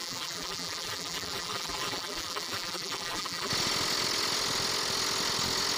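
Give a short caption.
Milwaukee M18 cordless impact wrench hammering on a rusted disc harrow axle nut.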